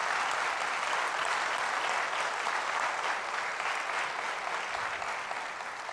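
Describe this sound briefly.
A church congregation and choir applauding, many hands clapping.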